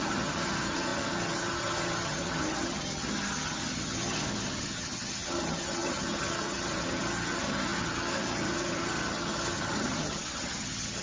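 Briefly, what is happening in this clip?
Pressure washer running steadily, its motor and pump going while the wand sprays a jet of water against a rendered wall, with a continuous hiss of spray.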